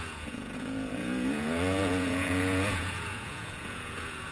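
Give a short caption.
Dirt bike engine heard from on the bike, revving up and falling back again and again as the rider works the throttle over the course.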